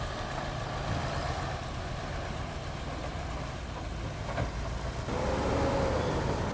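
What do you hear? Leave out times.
Diesel engines of heavy Mercedes-Benz tipper trucks (a 3538 and a 4148) running as the trucks drive past at low speed.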